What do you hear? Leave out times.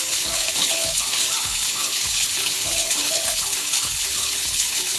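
Pork spare rib chunks sizzling steadily as they fry in oil in a hot pan, being turned with chopsticks. They are browning on high heat, the stage before they turn golden brown.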